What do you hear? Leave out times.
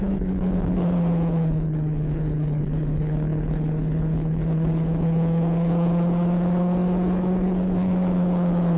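Rally car engine heard from inside the cockpit, running hard at high, fairly steady revs.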